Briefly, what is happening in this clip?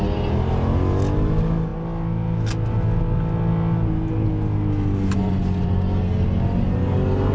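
BMW M3 E92's 4.0-litre V8 with a custom valved exhaust, heard from inside the cabin under hard driving: the engine note climbs and drops several times as the revs rise and fall through the gears.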